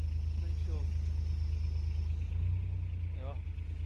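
An engine idling steadily with a low hum, its tone shifting slightly about two and a half seconds in.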